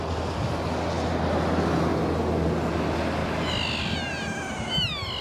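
Kea calling: a run of several high calls that fall in pitch, in the last couple of seconds. They sound over a steady hiss of rain and wind, with a low steady hum in the first half.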